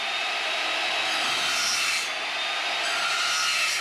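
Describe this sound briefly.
Hand-held circular saw cutting a curve in aluminum diamond plate with only a little blade showing below the plate. Its motor whine repeatedly rises and sags as the blade bites.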